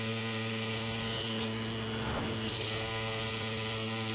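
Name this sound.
electric pump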